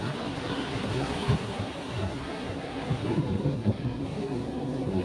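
Wind rushing over the microphone, mixed with the steady wash of heavy surf breaking on the shore.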